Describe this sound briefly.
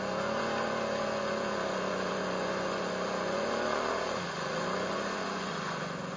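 ATV engine revving as it is driven through a muddy pond, the throttle worked up and down so the pitch rises and falls over and over.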